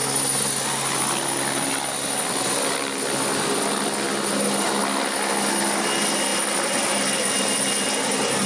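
Light helicopter flying low past over the water, its rotor and turbine engine running loud and steady.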